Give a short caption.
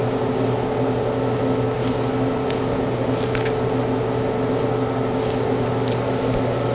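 Steady mechanical hum holding several even tones, with a few faint ticks scattered through it.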